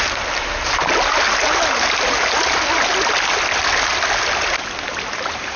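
Shallow, clear river running and splashing over rocks, louder from about half a second in until near the end.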